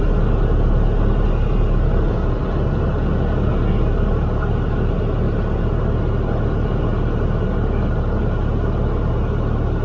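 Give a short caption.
Cessna 172's piston engine and propeller running steadily, a constant drone heard from inside the cockpit.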